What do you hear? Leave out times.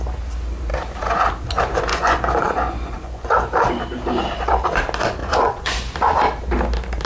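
A cardboard box being cut and opened by hand with scissors: irregular clicks, snips, scrapes and rustles of cardboard.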